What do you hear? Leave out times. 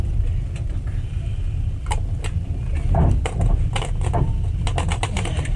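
Passenger train running, heard from inside the carriage.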